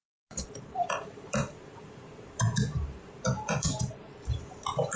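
Computer keyboard keystrokes typing code: irregular clusters of sharp clicks with short pauses between them, starting about half a second in after a moment of silence.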